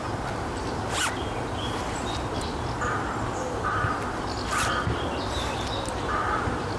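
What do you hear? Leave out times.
Zips on cotton hoodies being pulled up and down by hand: several short, sharp rasps spread through the first two thirds.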